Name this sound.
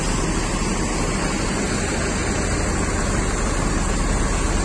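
bus engine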